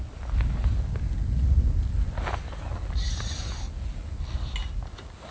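Gusting wind buffeting the microphone, an uneven low rumble that swells and eases. A brief high-pitched buzz comes a little past the middle, with a few faint clicks of handling.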